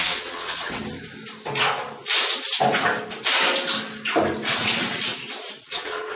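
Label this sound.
water splash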